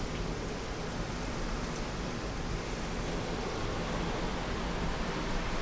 room, Novigrad, Croatia - doors
room, wind, thunder, rain, creaking with doors, steps ...